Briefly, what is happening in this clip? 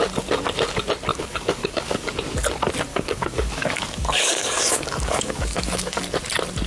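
Close-miked crunching and chewing of crispy crumb-coated fried chicken: a steady run of small crackles.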